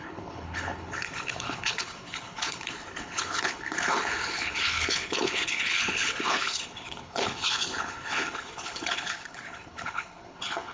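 Plastic-backed nail wrap sample sheets crinkling and rustling as they are picked up and handled, with many small clicks and one sharper tap a little past halfway.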